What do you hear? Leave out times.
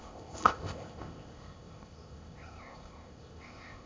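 A steel cleaver chopping long beans on a bamboo cutting board.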